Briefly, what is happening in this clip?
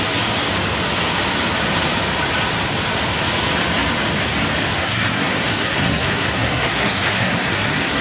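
Almond cracking and sorting line running: almonds pouring and shaking over vibrating steel sieve trays, with the machines' motors, making a steady, even noise.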